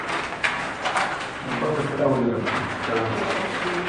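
Paper ballots rustling and shuffling as they are handled and sorted by hand on a table, with indistinct voices talking from about halfway through.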